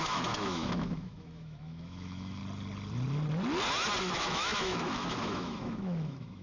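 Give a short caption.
Lamborghini Centenario V12 engine free-revving at standstill: several quick blips that rise and fall.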